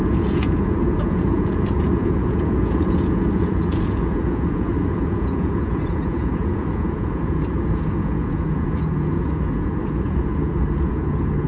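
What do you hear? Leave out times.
Cabin noise of a Boeing 737-800 taxiing: its CFM56-7B turbofan engines run at low thrust under a steady low rumble.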